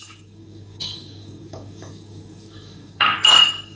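A metal teaspoon clinking against ceramic dishes while cocoa is scraped out and stirred into flour: a faint tap about a second in, then two quick ringing clinks a little after three seconds.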